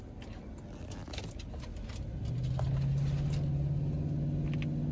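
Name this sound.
car horn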